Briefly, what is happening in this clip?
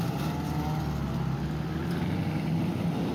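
Car engines running loud and revving during street donuts and burnouts.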